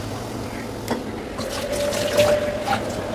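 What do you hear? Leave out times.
Raw chicken pieces sizzling and crackling in hot oil and ground green masala in a stainless steel saucepan.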